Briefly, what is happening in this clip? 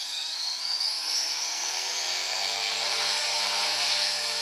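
Thunder Tiger Mini Titan E325 V2 flybarless electric RC helicopter finishing its spool-up.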